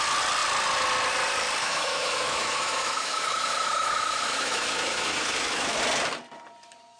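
Old Craftsman corded jigsaw running and cutting half-inch plywood; the board vibrates and chatters because its clamp has come loose. The saw stops abruptly about six seconds in.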